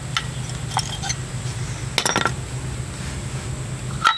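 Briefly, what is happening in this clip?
Hand tools and brake parts clinking and tapping, a dozen or so sharp metal knocks at uneven intervals, over a steady low hum.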